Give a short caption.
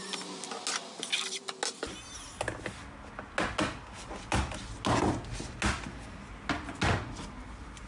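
A cordless electric screwdriver whirs briefly as it backs screws out of a laptop's plastic bottom case, with small clicks of screws and the bit on the plastic.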